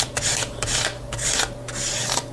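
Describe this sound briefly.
Paint being rubbed and scraped across a paper index card in repeated quick strokes.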